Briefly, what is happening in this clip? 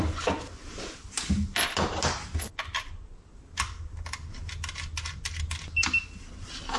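Handling noise from a handheld battery internal-resistance tester and its leads on a wooden desktop.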